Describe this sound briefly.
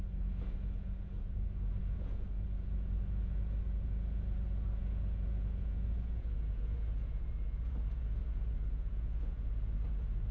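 Alexander Dennis Enviro400 MMC double-decker bus under way, heard from the upper deck.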